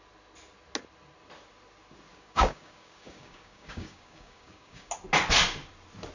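A few sharp clicks and knocks, a thud about two and a half seconds in, and a louder rustling rush near the end: the sounds of a person moving about and handling things indoors.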